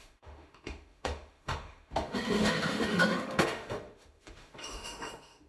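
Tableware being handled at a table: a series of knocks and clinks of a bowl and spoon, with a louder, denser rattle lasting about a second and a half near the middle and a brief ringing clink about four and a half seconds in.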